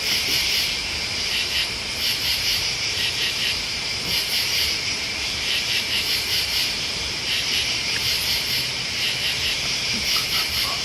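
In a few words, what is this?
cricket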